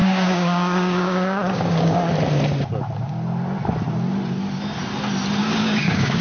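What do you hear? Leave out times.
Rally cars, a Subaru Impreza and a Ford Escort Cosworth, driven hard on gravel: engines revving up and falling back through gear changes over a noisy rush of tyres on loose surface.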